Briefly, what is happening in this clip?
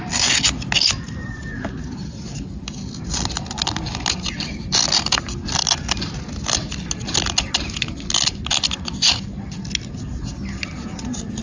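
Small knife blade scraping and shaving a dry, powdery red bar, crisp scratchy strokes in bunches with quieter pauses between.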